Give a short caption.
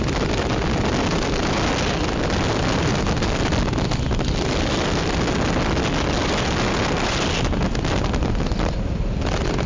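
Racing go-kart's small petrol engine running hard, its note rising and falling, under heavy wind noise on the microphone.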